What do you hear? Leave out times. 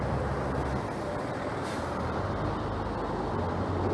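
Single-deck diesel bus engine running.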